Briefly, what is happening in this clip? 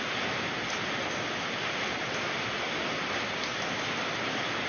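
Rain falling steadily, an even hiss with a few faint ticks of drops.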